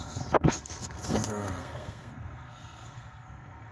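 Two sharp knocks close together about half a second in, then a brief low pitched sound, over a faint steady background.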